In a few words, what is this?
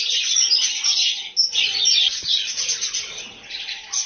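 budgerigar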